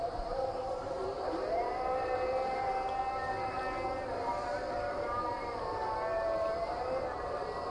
Night at Anchor - The Nile
Late night recording made at anchor along the Nile, Egypt (long version)
adhan, ambiance, ambience, ambient, anchor, boat, call-to-prayer, calm, dock, field-recording, insects, Islamic, marsh, meditate, meditation, nature, night, Nile, peaceful, pray, relaxing, religion, river, ship, spiritual, water, waves